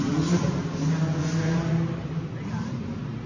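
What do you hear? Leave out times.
A vehicle engine runs steadily.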